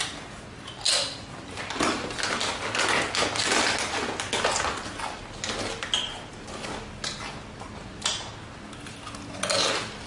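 Crinkling of a Doritos chip bag as a hand rummages in it, with crunching of tortilla chips being eaten: irregular crackles and a few sharp clicks.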